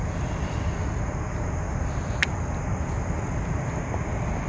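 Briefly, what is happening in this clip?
Steady high-pitched chirring of crickets over a faint outdoor background.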